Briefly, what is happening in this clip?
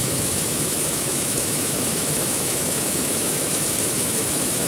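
Heavy rain falling in a steady, even hiss.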